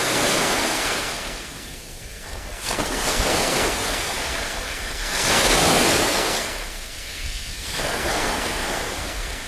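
Small sea waves washing in the shallows, swelling and fading every few seconds. Near the end come splashes of feet running through shallow water.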